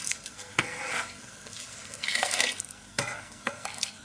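Soaked whole masoor lentils poured from a steel bowl into a steel pan of water, splashing in two gushes, with a few sharp clicks in the second half.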